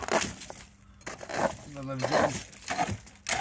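A crowbar scraping and prying at crumbling wet render and insulation on an exterior wall, with short crunching, breaking noises, amid a man's short remarks.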